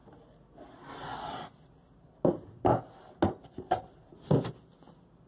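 Cardboard box being opened by hand: a sliding scrape of the lid about half a second in, then a run of about six sharp cardboard knocks and taps as the lid and an inner flap are swung open, with a few faint ticks near the end.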